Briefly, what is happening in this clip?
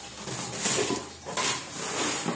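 Corrugated cardboard shipping box being opened by hand: its lid and flaps pulled free, giving a rustle with several sharp cardboard scrapes and knocks.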